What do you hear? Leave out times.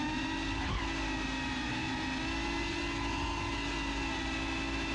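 GEPRC FPV drone's brushless motors and propellers buzzing steadily in flight, the pitch wavering a little with throttle.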